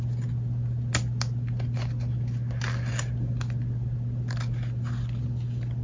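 Pokémon trading cards being handled and flicked through: faint rustles and small clicks, with one sharper click about a second in, over a steady low hum.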